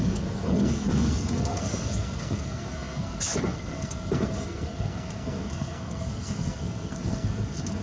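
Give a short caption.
E353 series electric limited express train running at speed, heard from inside the passenger car.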